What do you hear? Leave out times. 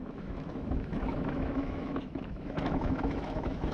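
Mountain bike descending a rough dirt and rock trail, heard from a helmet-mounted camera: wind rushing over the microphone and tyres rolling over dirt and stones, with frequent knocks and rattles from the bike over the bumps.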